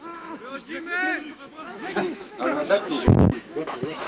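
Footballers' shouts and calls across a grass pitch, several voices in short bursts, with a dull low thump a little over three seconds in.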